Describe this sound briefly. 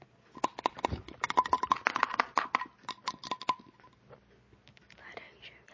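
ASMR whispering close to a microphone, mixed with runs of sharp clicks and taps from fidget toys handled right at the mic.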